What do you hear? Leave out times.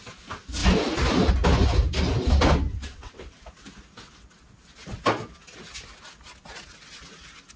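Handling noise from a turbocharger centre cartridge being moved and held on a plastic parts tray.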